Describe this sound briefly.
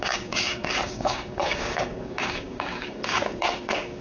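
Close-up eating sounds of a man chewing adobo-cooked field frog with his hands, mixed with the clatter of plates and a plastic bowl being handled.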